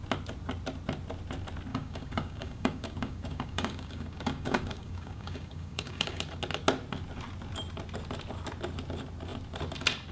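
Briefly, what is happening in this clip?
Small, irregular clicks and ticks of a Phillips screwdriver working the hinge screws out of a laptop's plastic palm-rest frame, with light clatter of the parts being handled.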